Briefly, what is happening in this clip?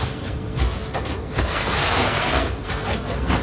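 Rustling and scraping of packaging as chair parts are handled inside a cardboard box.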